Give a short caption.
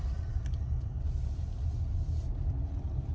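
Steady low road and engine rumble inside a moving car's cabin, with vehicle horns sounding on the street outside.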